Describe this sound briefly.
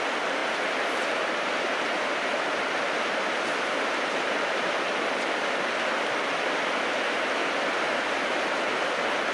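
Steady rush of river water flowing: the current of a winter river running past a gravel bank.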